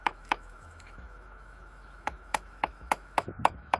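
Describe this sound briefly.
Sharp metal-on-metal taps of a hammer on a screwdriver used as a drift, knocking round the slotted round nut on a gear of a 6M12P milling machine's feed-gearbox clutch shaft. The taps come in four runs of quick strikes.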